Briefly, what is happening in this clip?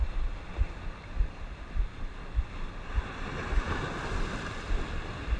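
Ocean surf washing over a rocky shoreline, with wind buffeting the microphone in low thumps.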